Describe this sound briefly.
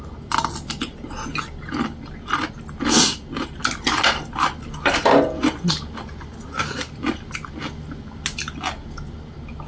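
Close-up eating sounds of kimchi ramen.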